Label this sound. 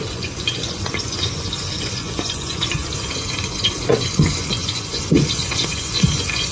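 kitchen utensils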